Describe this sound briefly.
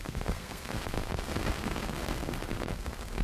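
Heavy rain falling steadily, with many irregular sharp taps of drops landing close by.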